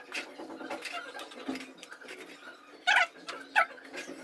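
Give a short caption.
Steel trowel and hands scraping and daubing wet cement mortar onto a form: a run of short scrapes and soft slaps.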